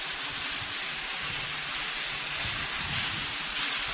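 Steady hiss of background noise, with no voice and no distinct events.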